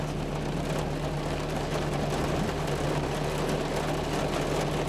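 Heavy diesel truck engine idling with a steady low hum, over a constant hiss of traffic on a wet highway.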